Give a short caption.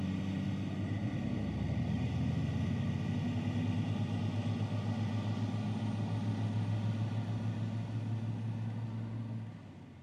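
Catamaran workboat's engines running low and steady.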